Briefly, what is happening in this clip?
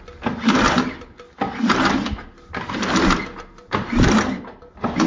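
Henderson inline four-cylinder motorcycle engine being turned over with its spark plugs out for a spark test.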